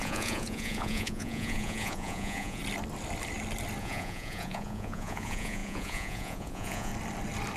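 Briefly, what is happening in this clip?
Lake water lapping.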